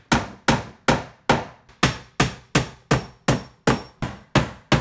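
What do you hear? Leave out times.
Steel claw hammer driving finish nails through wooden door trim by hand.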